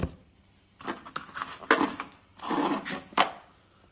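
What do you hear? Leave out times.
Spark plug, feeler gauge and hand tools being handled on a workbench while the plug gaps are set: a few light clicks and knocks.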